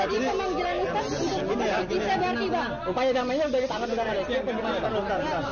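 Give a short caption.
Several people talking at once: loud, indistinct chatter with voices overlapping.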